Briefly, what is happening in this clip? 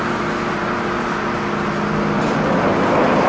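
Sawmill machinery running with a steady motor hum.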